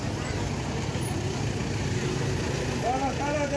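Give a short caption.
Busy street ambience: a steady low rumble of vehicle traffic.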